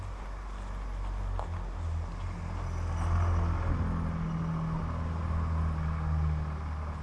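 A motor vehicle's engine running nearby, a low steady hum that grows louder about two and a half seconds in and then holds.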